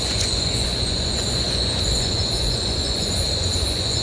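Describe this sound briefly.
Steady chorus of rainforest insects.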